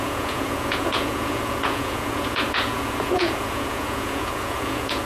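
A few short, light clicks and taps spread over several seconds, with a brief soft vocal sound from a toddler about three seconds in, over a steady low hum.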